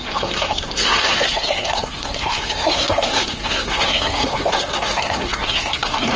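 Water sloshing and trickling with small wet clicks as whole fish are handled and rinsed in a concrete washtub sink.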